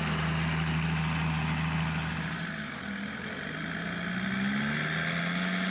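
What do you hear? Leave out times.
JCB Fastrac 3220 tractor's diesel engine running steadily under load while pulling a harrow through ploughed ground.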